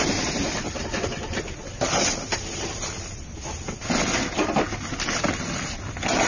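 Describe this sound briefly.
Cloth and plastic rustling as costumes are handled, with a few sharper crinkles.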